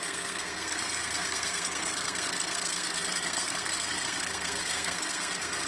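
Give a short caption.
Milling machine cutting a flat on a heat-treated steel tool holder, a steady grinding cut that the machinist says cuts pretty hard.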